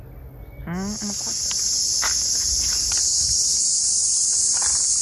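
Insects shrilling in a steady, high-pitched drone that starts about a second in and grows louder.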